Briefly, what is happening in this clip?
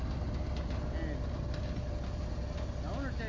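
Engine running steadily with a constant hum.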